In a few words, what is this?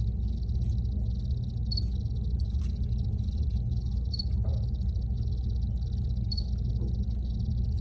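cricket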